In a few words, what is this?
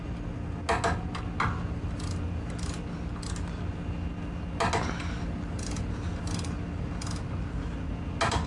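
ratchet wrench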